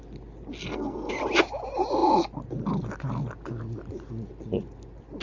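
Small dog making grumbling growls that waver up and down in pitch, starting about half a second in, mixed with short wet smacks of licking and kissing.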